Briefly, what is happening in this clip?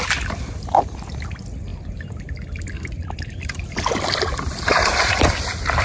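Irregular rustling and handling noises, with some water sloshing and trickling, while a plastic-bottle fish trap is worked at the edge of a water channel among rice plants. The noises come in uneven clusters.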